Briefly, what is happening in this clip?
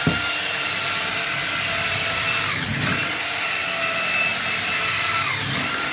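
KIMO 12V cordless drill running at a steady speed with a motor whine, spinning a scrub-brush attachment against a bathtub.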